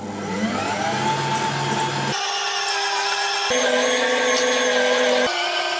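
Wollmer M909 Monolith electric meat grinder starting up with a rising whine, then running steadily as it minces beef with the sinews left on. Its pitch steps abruptly to a new note three times.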